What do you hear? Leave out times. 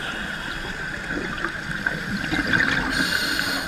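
Scuba breathing through a regulator, heard underwater.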